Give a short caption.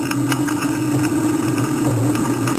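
Riding noise picked up by a camera mounted on a moving bicycle: a steady hum with small knocks and rattles as it rolls over rough, cracked pavement.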